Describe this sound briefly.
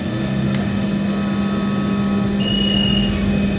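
Inside a BN coast tram.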